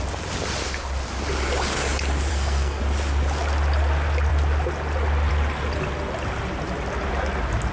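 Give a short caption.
Small shallow stream running steadily, a continuous rushing babble of water.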